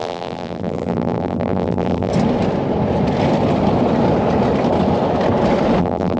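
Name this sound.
vehicle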